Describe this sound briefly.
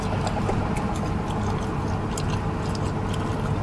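Chewing and gnawing on a barbecue rib, with scattered short smacks and clicks from the mouth, over a steady low hum inside the car's cabin.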